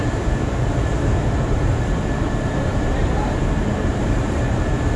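Steady low machinery rumble with a thin, constant high whine running through it.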